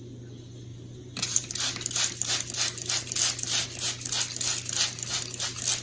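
A fine-mist spray bottle pumped rapidly onto a washcloth: a quick run of short hissing sprays, about four a second, starting a second in and stopping just before the end.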